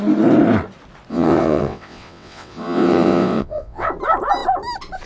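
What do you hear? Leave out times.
A run of animal calls.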